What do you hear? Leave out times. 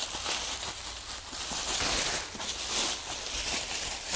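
Plastic bubble wrap being pulled off a scooter and bunched up by hand: continuous crinkling and rustling with irregular small crackles.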